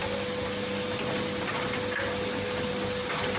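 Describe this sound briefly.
Foliant Vega 400A automatic laminator running.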